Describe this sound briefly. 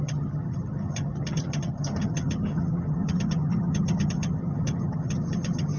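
MAN diesel truck engine running under way, heard from inside the cab as a steady low drone.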